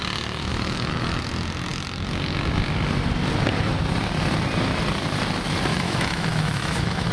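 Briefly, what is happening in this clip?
Several racing go-kart engines running hard together, their pitch rising and falling as the karts accelerate and lift for the turns.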